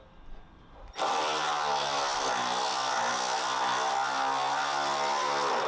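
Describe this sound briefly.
Light clicks and knocks of parts being handled.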